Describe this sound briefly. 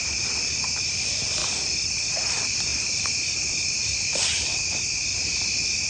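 Steady, high-pitched chorus of night insects, crickets among them.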